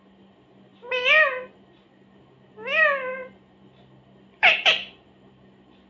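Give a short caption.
Ring-necked parakeet calling in short, rising-and-falling squawks.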